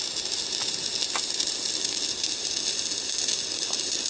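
Fire burning in and around a fireproof LiPo safe bag: a steady hiss with a few faint crackles.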